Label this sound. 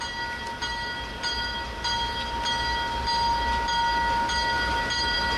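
diesel locomotive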